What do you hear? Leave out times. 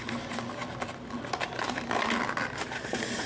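Crinkling and rustling of a trading-card pack's wrapper being handled and opened by hand, with a few sharp crackles.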